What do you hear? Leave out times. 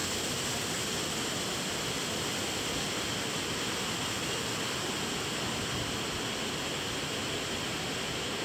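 Steady rushing noise of a storm outdoors, with a few faint knocks.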